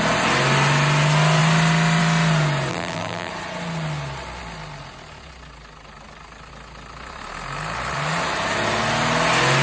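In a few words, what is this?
truck engine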